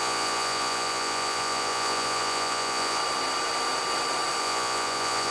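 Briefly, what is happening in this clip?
CNC milling machine running a profiling cut, its spindle giving a steady whine over a steady rushing hiss as an end mill cuts through brittle plastic sheet.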